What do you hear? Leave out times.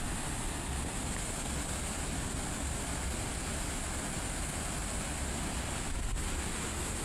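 Steady rushing of a waterfall pouring over a cliff, with wind rumbling on the microphone.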